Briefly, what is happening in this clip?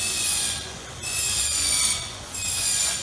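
Power gun spinning an oversized nut down a new rear wheel stud to pull the stud into the hub, a high whine in three bursts that drops a little in pitch as it takes up load.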